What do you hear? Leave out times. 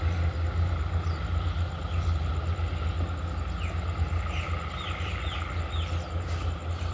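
Diesel commuter train pulling away, its low engine rumble fading slowly as it draws off down the line.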